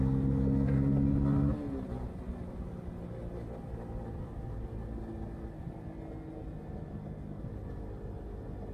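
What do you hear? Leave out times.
Honda CB125R's 125 cc single-cylinder engine running through its stock exhaust while riding. The engine note climbs slowly under steady throttle.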